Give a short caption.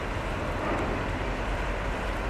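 Low, steady rumble of a ship under way.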